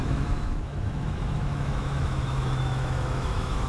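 Triumph Trident 660's inline three-cylinder engine running at a steady cruise on the road, its note holding a fairly even pitch after a brief dip about a second in, under heavy wind noise.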